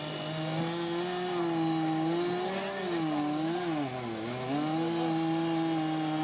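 Chainsaw revving up and cutting into a wooden log. The engine pitch sags a few times in the middle as the chain bites under load, deepest just under four and a half seconds in, then climbs back to a steady high rev.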